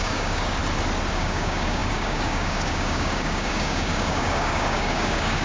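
Steady low wind rumble on the microphone mixed with the distant jet noise of an Airbus A320neo-family airliner on final approach. A faint high engine whine creeps in near the end.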